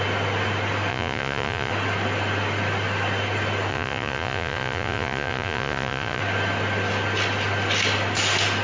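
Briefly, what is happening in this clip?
Steady mechanical hum with a thin high whine, as from a running fan or kitchen appliance.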